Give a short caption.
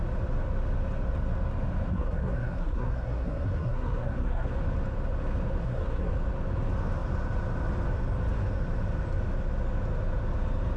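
Semi-truck driving on the road.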